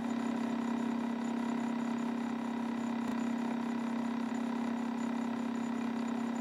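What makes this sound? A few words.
electrical hum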